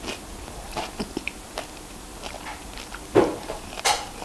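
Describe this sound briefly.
A person biting into and chewing a sandwich on toasted Pugliese bread, with crunchy bites that come irregularly.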